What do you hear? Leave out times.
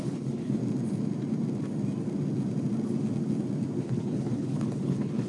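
Airbus A330 cabin noise in flight, heard from a window seat by the wing: a steady, even drone of engines and airflow.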